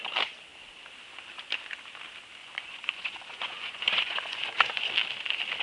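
Mountain bike tyres crunching and crackling over loose rocky gravel. The crunching tails off in the first half second, leaving scattered small clicks, then grows louder again about four seconds in as the bike passes close by, and stops just at the end.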